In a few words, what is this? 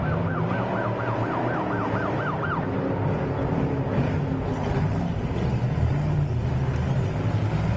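race truck siren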